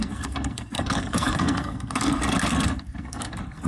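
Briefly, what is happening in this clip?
Irregular clicks, taps and rustles of handling as a replacement furnace control board is fitted into its mounting.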